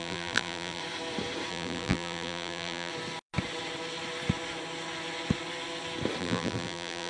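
DJI Mavic Mini's propellers hovering steadily, a buzzing hum made of several steady tones, with a few short sharp clicks. The sound cuts out completely for a moment about three and a half seconds in.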